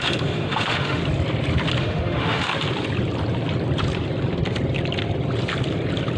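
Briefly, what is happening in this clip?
Small fishing boat at sea: a steady low rumble, with a scattering of short knocks and clicks on board.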